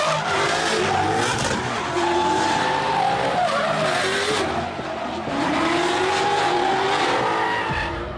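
Two Ford Mustang drift cars sliding in tandem, their engines revving up and down over the squeal of spinning, sliding tyres.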